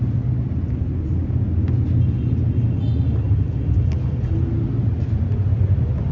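Steady low rumble of outdoor background noise, with a few faint sharp knocks.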